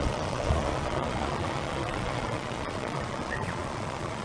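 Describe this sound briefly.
Small mountain stream running with a steady rushing hiss.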